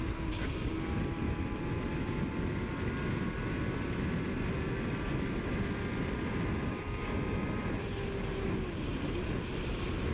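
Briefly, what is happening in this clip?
Sportbike engine holding a steady high-speed cruise at around 130 mph, its note drifting only slightly in pitch, under a heavy, constant rush of wind noise.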